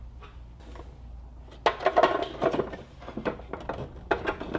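Hard plastic storage bins clicking and clattering as they are handled and fitted together, in a run of short knocks starting about two seconds in.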